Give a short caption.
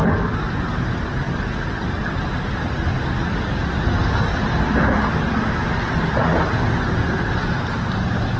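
Steady low rumble of a vehicle's engine and road traffic noise.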